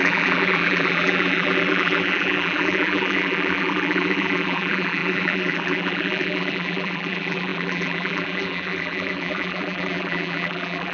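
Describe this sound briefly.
Lionel Legacy O-gauge model train running past on three-rail track.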